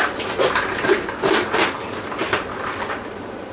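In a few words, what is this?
blender cup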